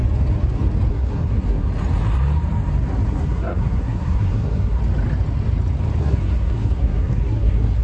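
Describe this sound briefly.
Vintage tractor engines running steadily at low speed as the tractors pass, a loud, deep, continuous rumble.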